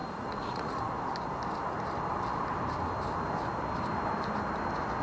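Light, regular ticking of a hand tool working the Allen screws that fasten the camshaft sprocket on a Vespa 3V 150 engine, about two to three clicks a second from about half a second in, over a steady workshop hum with a faint high whine.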